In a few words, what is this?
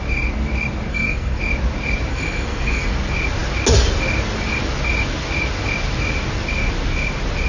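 cricket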